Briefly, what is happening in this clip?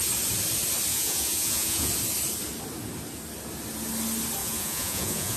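Multi-station automatic screen printing and hot stamping machine for perfume bottles running.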